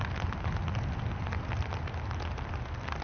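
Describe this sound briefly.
Cessna Citation XLS's twin turbofan engines at takeoff thrust, heard from behind as the jet climbs away.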